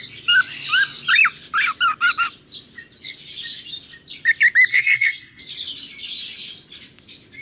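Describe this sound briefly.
A cockatiel calling.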